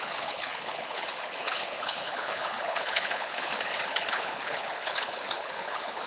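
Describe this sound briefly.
Heavy downpour of rain and hail: a dense, steady hiss of rain with many small sharp clicks of hailstones striking roofs, paving and glass.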